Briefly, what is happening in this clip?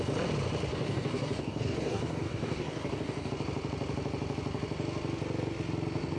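Single-cylinder 426cc Minimono race bike engine idling with an even, rapid pulse, its tickover raised to about 2,500 to 3,000 rpm to keep the rear wheel from locking under heavy braking.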